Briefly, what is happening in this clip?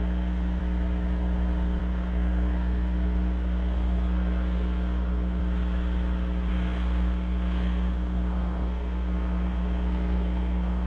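Steady electrical hum in the nest camera's audio feed, made of several steady tones.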